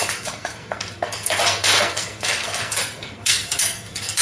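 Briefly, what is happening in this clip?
Metal kitchen utensils clinking and clanking against each other on a hanging utensil rail as they are handled, in irregular sharp knocks with brief metallic ringing, over a steady low hum.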